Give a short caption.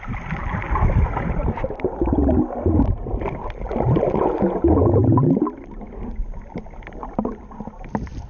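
Muffled underwater water noise heard through a camera's waterproof housing: gurgling and sloshing with low sweeping swells.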